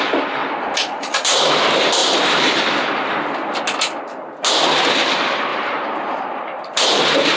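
Rifle shots along a benchrest firing line: three loud reports, about one, four and a half and six and a half seconds in, each trailing off in a long rolling echo under the covered shooting shed, with a few fainter shots or clicks between.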